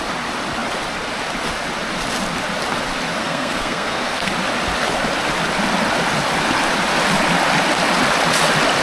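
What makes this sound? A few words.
stream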